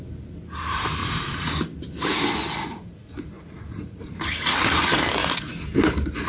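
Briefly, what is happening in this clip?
Pages of a paperback picture book being turned by hand.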